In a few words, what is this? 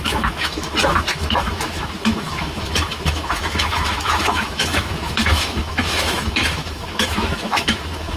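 spoon stirring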